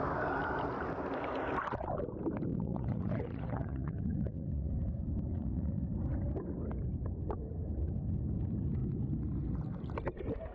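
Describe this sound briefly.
Rushing, splashing water of a waterfall, loud and steady.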